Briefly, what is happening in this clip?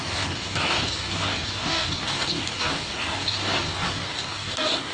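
Cabbage-and-egg omelette sizzling and crackling as it fries in hot oil in a wok, with a metal spatula scraping and knocking against the pan now and then.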